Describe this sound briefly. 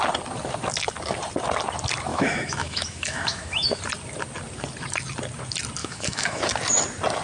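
Close eating sounds.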